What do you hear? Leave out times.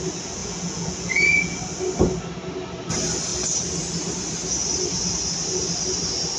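Planetary mixer running with its paddles turning in a nearly empty pan: a steady motor and gear hum under a high hiss. Two short squeaks.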